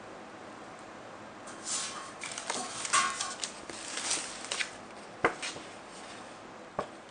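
Paper and plastic packaging being handled, rustling and crinkling in bursts from about two to five seconds in, followed by two short sharp taps a second and a half apart.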